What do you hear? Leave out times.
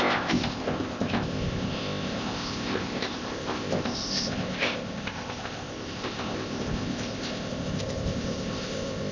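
Diesel engines of Doosan hydraulic excavators running steadily under load, with scattered clanks and knocks from the buckets digging into rock and soil.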